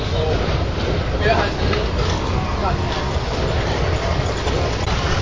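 Indistinct voices over a loud, steady low rumble.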